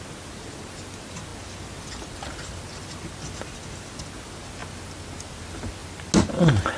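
Laser-cut wooden kit parts being handled and fitted, with faint light ticks, then one sharp loud click about five and a half seconds in as a piece snaps into place.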